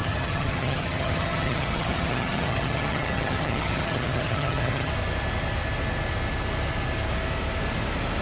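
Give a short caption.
Tour helicopter in flight, heard from inside the cabin: a loud, steady drone of rotor and engine, with a strong low rumble and a few faint steady whining tones above it.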